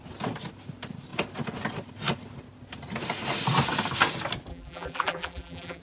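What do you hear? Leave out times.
Sheets of paper and card being handled: scattered light taps and knocks.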